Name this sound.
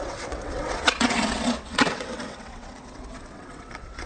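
skateboard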